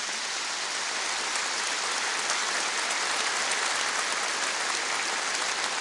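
Large audience applauding: a dense, steady mass of many people clapping.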